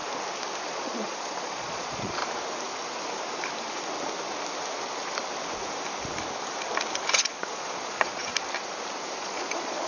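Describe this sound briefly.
Steady rush of running water with scattered light clicks and knocks.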